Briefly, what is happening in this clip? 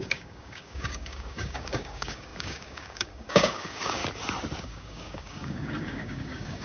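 Plastic clothes hangers clicking and scraping along a clothes rail as garments are pushed through by hand.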